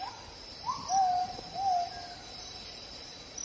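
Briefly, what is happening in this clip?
A bird calls in clusters of short notes, each sliding down in pitch, in several bursts of two to four notes. A steady high-pitched insect chorus runs under it.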